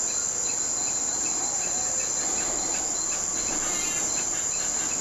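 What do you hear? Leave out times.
Insect chorus: a steady high-pitched drone.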